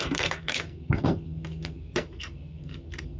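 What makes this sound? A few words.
plastic packaging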